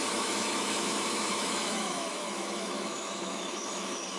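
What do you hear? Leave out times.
Supercharged Jeep Wrangler JK 3.6 L Pentastar V6 being revved.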